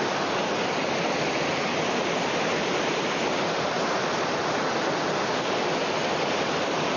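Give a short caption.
White water of a rocky mountain stream cascading over boulders.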